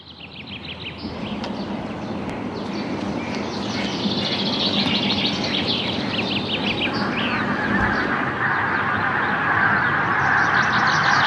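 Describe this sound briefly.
A large flock of waterbirds calling together.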